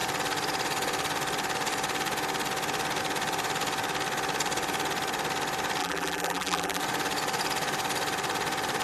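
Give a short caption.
Steady mechanical whirring and clatter of a cine film projector running, with a constant whine.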